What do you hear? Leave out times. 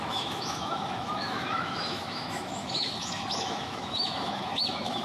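Japanese white-eye calling.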